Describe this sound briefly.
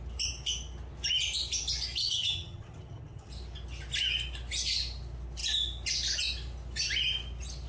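Fischer's lovebirds giving shrill chirps and squawks in quick runs with short gaps, a few calls sliding down in pitch.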